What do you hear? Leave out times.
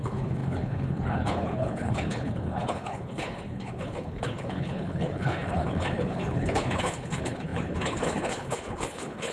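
Telehandler engine running steadily under sharp crackling and popping from burning straw bales.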